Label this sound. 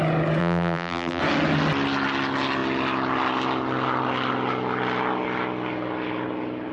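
propeller aircraft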